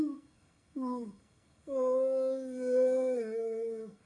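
A man's voice singing unaccompanied: two short notes, then a long held note from about two seconds in that steps down slightly before it ends.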